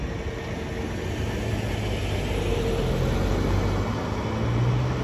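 Road traffic moving off over a railroad crossing as the gates lift: a low engine and tyre rumble that builds as a car drives past close by about three and a half to four and a half seconds in.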